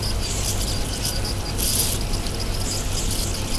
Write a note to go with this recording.
a few drops of water got under a pot, exploding and sizzling as temperature was rising. later you get to hear the most unusual sounds of the heated meal.